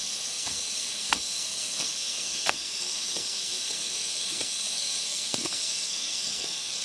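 Hand hoe chopping into earth: a few sharp strikes at irregular intervals, about one every second or two, over a steady high hiss.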